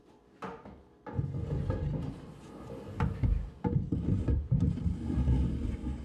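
Wooden beams on a furniture dolly knocking and rubbing as the Fisker Karma's battery pack is shifted into place on them, a run of knocks with low rumble from about half a second in that cuts off suddenly near the end.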